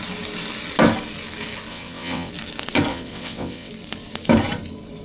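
Food sizzling on a Blackstone flat-top griddle, with three sharp clacks of a utensil on the griddle: about a second in, around three seconds, and near the end.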